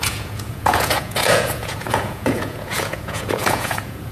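Hands handling a cardboard phone box, its lid and its paper inserts: a string of irregular light taps, clicks and rustles.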